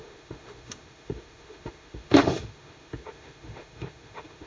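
Permanent marker writing on paper: quiet, irregular ticks and scratches of the felt tip as letters are formed, with one louder brief swish about halfway through.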